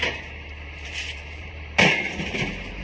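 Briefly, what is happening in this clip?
Scrap metal, including a length of metal pipe, thrown out of a pickup bed and clanking onto a scrap pile.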